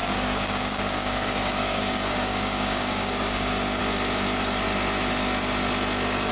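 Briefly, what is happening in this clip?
Polaris PACM 2060AC automatic coffee machine running steadily while it brews and dispenses coffee into a mug, a constant even hum from its pump.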